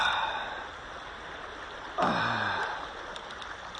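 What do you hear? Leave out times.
River current rushing steadily around a wading angler, with splashing as a hooked trout is played to the net.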